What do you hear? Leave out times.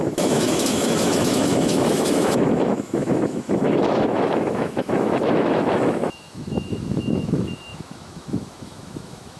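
Utility truck engine running and driving off.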